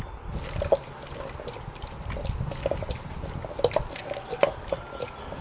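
Traditional hand-turned stone wet grinder working wet coconut paste: wet squelching and scraping of stone through the paste, with irregular sharp stone knocks and taps all through.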